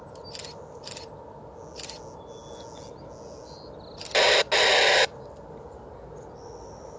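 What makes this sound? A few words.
birds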